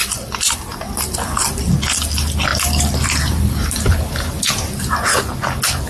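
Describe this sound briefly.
Close-miked mouth sounds of a person eating plantain fufu and soup by hand: chewing, with many wet lip smacks and mouth clicks, and sucking on her fingers.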